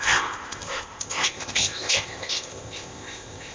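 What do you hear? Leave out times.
Small dog panting in short breathy puffs as it trots up.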